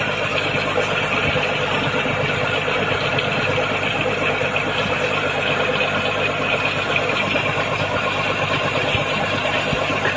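Steady mechanical hum of an aquarium air pump running, with air bubbling through the tank water.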